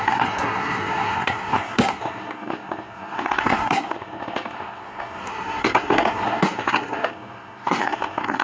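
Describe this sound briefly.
Aerial fireworks bursting overhead: many sharp bangs, some in quick clusters, with several stretches of denser noise between the bangs as shells go off in rapid succession.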